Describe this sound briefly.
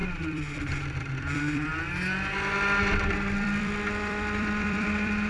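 Racing 50cc two-stroke scooter engine with a Malossi kit, heard from onboard, held high in the revs.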